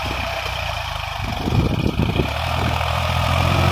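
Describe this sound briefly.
Solis tractor's diesel engine running steadily as it drives through a flooded paddy field on cage wheels.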